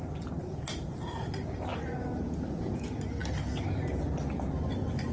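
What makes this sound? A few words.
spoon and bowl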